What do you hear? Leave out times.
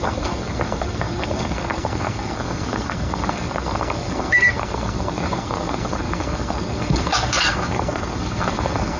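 A saucepan of barbecue sauce and rib pan juices at a rolling boil on an electric flat-top stove, bubbling steadily as it is brought to the boil to reduce down. A few brief sharp clicks stand out now and then.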